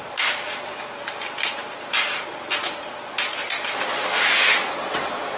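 Hands handling a zippered fabric pencil case and pens: a series of sharp clicks and taps, then the zipper pulled for about a second near the end.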